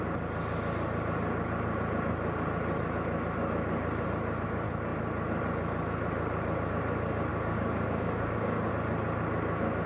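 Narrowboat engine running steadily at low speed as the boat moves slowly along the canal.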